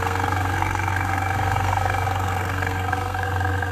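Wilesco D305 model steam engine running steadily on compressed air, a fast even beat of its cylinder exhaust, over a steady low hum from the small air compressor feeding it. It runs smoothly and evenly: running flawlessly.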